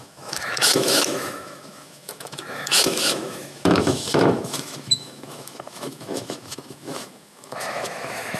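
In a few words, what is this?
staple gun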